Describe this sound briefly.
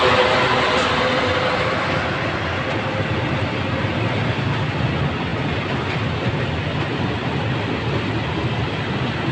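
Slovak class 131 twin electric locomotive passing with a train of Eaos open coal wagons.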